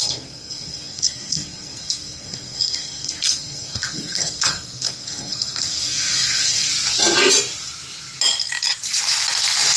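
A spoon clinking and scraping against a plate and the rim of a kadhai as whole spices and grated garlic are tipped into hot oil. Hot oil starts to sizzle about five and a half seconds in and becomes a loud, steady sizzle near the end as the garlic hits the oil.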